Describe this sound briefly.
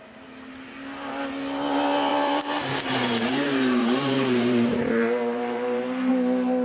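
Citroën Saxo Group A rally car's four-cylinder engine driven hard at racing revs, the pitch rising and falling again and again with throttle and gear changes. It is heard in several separate passes that break off abruptly.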